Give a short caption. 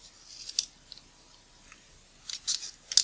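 A thin flat metal pick scraping and clicking at the rigid, sticker-like front ring of a Nikkor 24-85mm VR lens as the ring is pried up. It gives scattered small, sharp clicks and scrapes.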